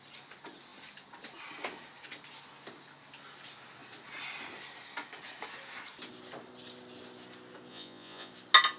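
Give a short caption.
Metal clinking and clanking from loose iron weight plates knocking on a barbell as it is bench-pressed.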